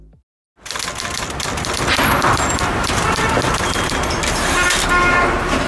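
Keys clicking at an irregular typing pace, about four strokes a second, over a steady background hiss. A brief pitched tone sounds about five seconds in.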